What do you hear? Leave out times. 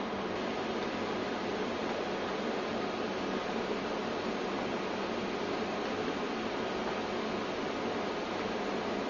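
Steady, even whir and hiss of a running 1981 Quantel DPB-7001 Paintbox's equipment cooling, with a faint steady hum and no change throughout.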